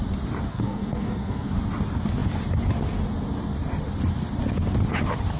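Two dogs, a Belgian Malinois and a large black dog in a wire basket muzzle, play-fighting on bare dirt: irregular scuffles and knocks of paws and bodies, coming thicker from about four seconds in.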